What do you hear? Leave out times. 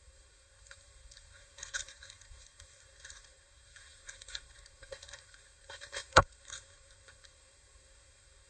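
Handling noises on a small boat as a landed fish and fishing tackle are dealt with.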